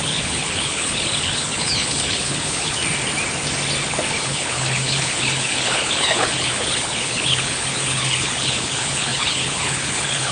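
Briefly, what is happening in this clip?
Natural ambience of insects buzzing steadily, with many short bird chirps scattered throughout.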